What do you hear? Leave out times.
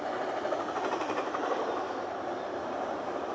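Union Pacific double-stack container train passing at speed: a steady rumble and rattle of the cars' wheels on the rails, with some clickety-clack.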